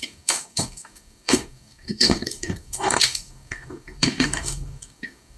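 Scattered clicks and short scrapes of a screwdriver and hands working on a chainsaw's plastic recoil starter as its centre screw is tightened down over the pulley and spring.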